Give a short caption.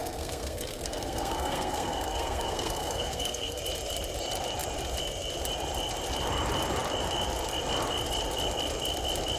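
Outdoor nature ambience: a steady low rush like wind.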